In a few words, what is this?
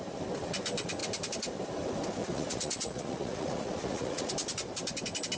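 hammer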